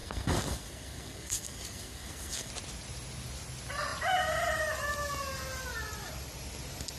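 A few sharp clicks in the first second and a half, then a rooster crows once: one call of about two and a half seconds, falling in pitch at the end.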